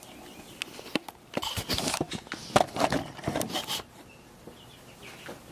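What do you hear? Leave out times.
Handling noise as the camera is picked up and moved.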